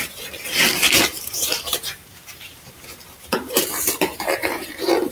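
Disposable exam gloves being pulled onto the hands: faint, irregular rustling and crackling of thin rubber stretching over the fingers, with a short pause about two and a half seconds in.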